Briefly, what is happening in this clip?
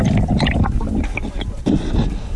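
Muffled, indistinct voices with irregular knocks and rumble, dulled by a waterproof camera housing.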